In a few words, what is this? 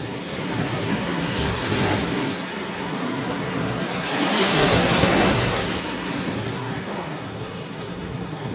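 waves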